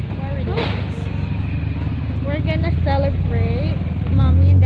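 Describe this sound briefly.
A woman talking over the steady low hum of an idling vehicle engine.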